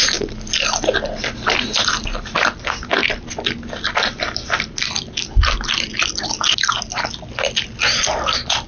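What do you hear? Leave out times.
A KFC spicy chicken sandwich being bitten and chewed: dense, irregular crunching from the fried chicken breading, with a few low thumps.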